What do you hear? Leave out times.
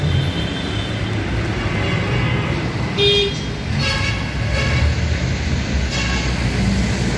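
Street traffic: vehicle engines running and passing close by.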